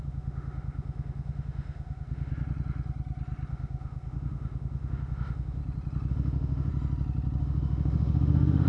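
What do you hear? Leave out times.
Motorcycle engine running steadily as the bike is ridden, with a few sharp clicks along the way.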